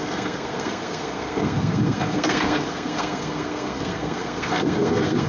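Steady hiss of rain with a low rumble and a sharp knock about two seconds in, and again about four and a half seconds in.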